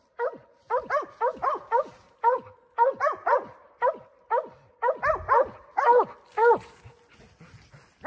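Mountain cur hunting dogs barking treed, a rapid run of short barks about three a second with a lull of about a second near the end. This is tree barking, the sign that the dogs have a squirrel up the tree.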